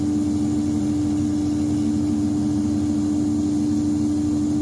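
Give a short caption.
Large natural gas generator set running steadily under load, supplying about 300 kW to the grid: a constant drone with one strong steady hum and a hiss over it.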